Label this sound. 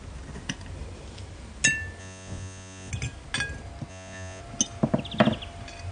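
cutlery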